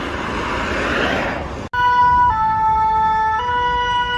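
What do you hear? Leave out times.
French emergency-vehicle two-tone sirens over road traffic.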